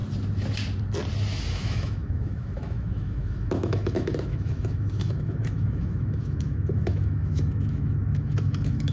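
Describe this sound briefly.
Hands handling and opening a small white cardboard box, with paper and card rustling and scraping.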